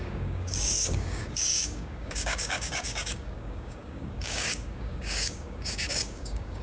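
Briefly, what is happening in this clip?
Short rasping strokes of a nail file or buffer on fingernails.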